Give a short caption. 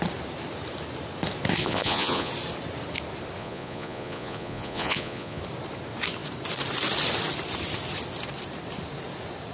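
Hand pruning shears snipping through serut shoots and roots.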